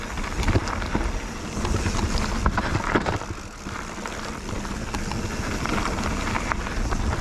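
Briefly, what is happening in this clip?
Bird Aeris 145 mountain bike riding down a trail, heard from an on-board GoPro: a steady rush of tyre and wind noise buffeting the microphone, broken by frequent sharp clicks and knocks as the bike rattles over bumps.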